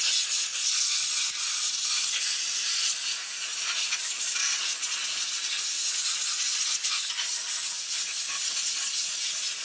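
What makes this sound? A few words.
air jet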